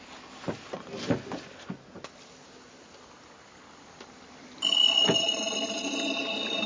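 Squeeze bottle and tube drawing Evapo-Rust out of a seized engine's cylinder through the spark plug hole. Light handling clicks come first. About four and a half seconds in, a sudden steady squealing tone starts as liquid and air are sucked up the tube.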